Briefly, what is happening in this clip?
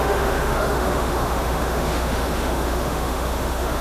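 Emergency-vehicle sirens wailing some way off, their pitch sliding slowly up and down.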